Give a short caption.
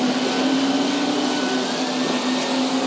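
Mobile crane's engine and hydraulics running steadily under load while hoisting a steel frame: a constant mechanical drone with a steady hum.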